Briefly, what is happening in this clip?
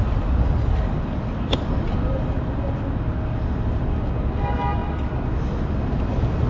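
Steady low rumble of street traffic and road noise heard from a moving bicycle.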